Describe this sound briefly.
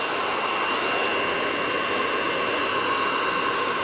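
Hand-held hair dryer blowing hair dry: a steady rush of air with a constant whine from its motor.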